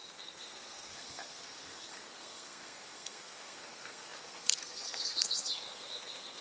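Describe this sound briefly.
A songbird singing.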